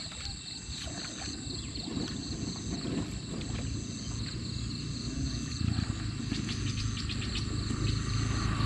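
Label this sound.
insects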